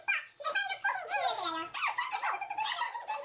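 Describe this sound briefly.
Women squealing and shrieking with excited laughter, high-pitched and almost without a break.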